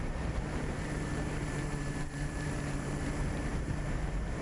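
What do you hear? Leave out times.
Onboard recording of a model aircraft's motor droning steadily under a constant wind rush on the microphone.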